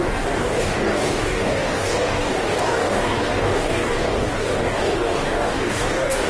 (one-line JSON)
{"title": "Motorway service station, Downside, Cobham, Surrey, UK - Motorway service stations sound like swimming pools", "date": "2015-02-01 16:25:00", "description": "Pausing at the service station on the M25 home, we were sitting having our coffees when I realised that the service station soundscape really reminded me of a huge swimming pool. The hum of electricity, the fraught children yelling, the huge expanses of glass reflecting all the sounds... ok the coffee-making sounds are less swimming-pool like but the din of many people in a large, reflective space was quite astounding. What a soup of noises. I drank my coffee and tuned in to the soup. Weirdly, you can't see the services at all on the aporee map; I think the satellite imagery predates this build. It feels very strange to overlay this very industrial, car-related racket onto a green field site. But I did double check the post-code and this is where the sound is. Maybe in thousands of years time aporisti will overlay this recording with the sounds of birds and trees once again.", "latitude": "51.30", "longitude": "-0.41", "altitude": "34", "timezone": "Europe/London"}